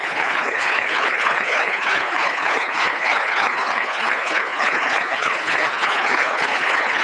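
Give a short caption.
Audience applause.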